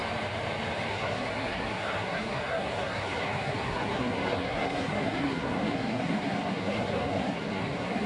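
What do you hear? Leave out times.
A diesel-hauled ballast train's loaded hopper wagons rolling past at steady speed.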